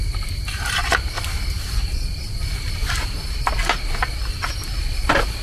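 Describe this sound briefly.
A steady high insect trill runs on unbroken over a low rumble.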